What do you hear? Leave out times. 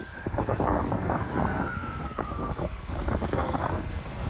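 Fire engine's two-tone wail siren sounding in slow rising and falling sweeps, over gusts of wind on the microphone.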